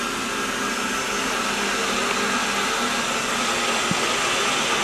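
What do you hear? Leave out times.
Xiaomi Roborock S5 robot vacuum running steadily, a constant whir of its suction fan while it cleans in mopping mode.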